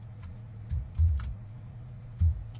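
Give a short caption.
Computer keyboard keys and mouse buttons clicking sparsely as the Control key is pressed and the right mouse button clicked to select edges, with a few dull low thumps.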